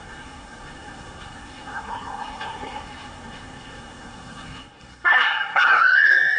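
Coyote howler locator call blown hard: a short yip about five seconds in, then one long howl that rises in pitch and slowly falls before cutting off. It is used to make roosted wild turkeys shock-gobble so they can be pinpointed.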